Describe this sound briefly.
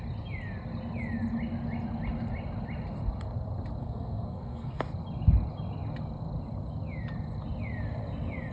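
A bird singing two runs of quick, falling whistled notes, over a low steady rumble and a thin high tone that does not change.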